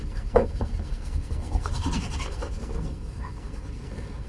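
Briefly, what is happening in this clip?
Cloth wrapped over fingers rubbing in small strokes on the leather toe of a Cheaney Welland oxford, buffing wax toward a mirror shine. Faint.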